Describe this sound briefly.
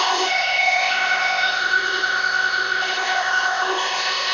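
Compact wood router running at full speed, a steady high motor whine with the rushing noise of the bit cutting the edge of a pine frame.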